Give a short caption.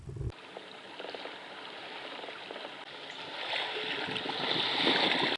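Water sounds from a kayak on open river water, with water splashing and lapping around the hull and paddles.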